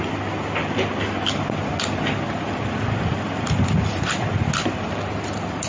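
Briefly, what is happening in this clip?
Meteo L-Drago Beyblade launched with a ripcord launcher.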